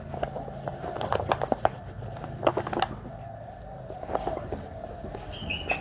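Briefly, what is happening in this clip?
Hands handling a clear plastic container and a cloth bag.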